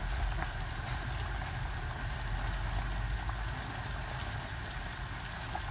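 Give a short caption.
Hands working flour into soft dough in a large metal pot: faint rubbing and a few light ticks against the pot, over a steady low hum.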